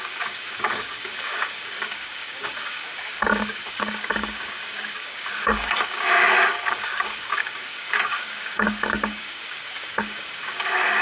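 Water swishing and slapping against the hull of a sailboat under way, in a few swelling surges, with occasional sharp knocks from the boat.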